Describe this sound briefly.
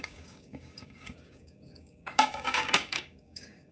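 Chopped onion being scraped by hand from a plate into a steel mixing bowl of grated potato batter mix.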